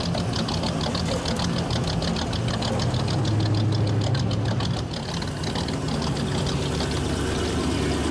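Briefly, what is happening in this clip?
Classic American V8 cars rolling past one after another at low revs, engines rumbling steadily.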